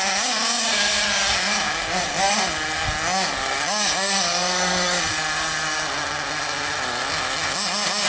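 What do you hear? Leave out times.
Small engine of a radio-controlled off-road buggy revving up and down.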